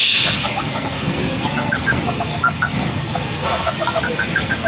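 Bantam chickens clucking in quick runs of short notes, with the longest run near the end. A loud high-pitched buzz cuts off about half a second in.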